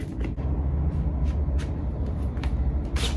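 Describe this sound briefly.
Cardboard jacket of a 10-inch vinyl record being handled and opened, with a series of short papery rustles and scrapes as the record in its sleeve slides out.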